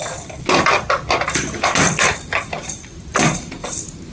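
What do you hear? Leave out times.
Hard plastic toys and a plastic basket clattering as toddlers handle and drop them: irregular sharp knocks and rattles, some in quick clusters, with quiet gaps between.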